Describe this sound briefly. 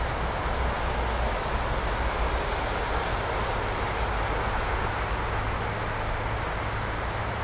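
Steady traffic on a wet road: a continuous hiss of tyres on wet pavement over a low rumble of passing engines.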